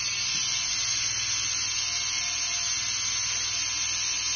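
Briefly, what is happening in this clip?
Washing-machine universal motor spinning on a speed controller.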